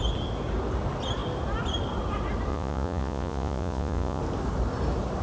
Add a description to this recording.
Low planes pass by so regularly that they mark the time. The next arrives in five minutes. In June 2012 Tegel airport is to close and planes will no longer fly here. Will the people be disturbed by their absence?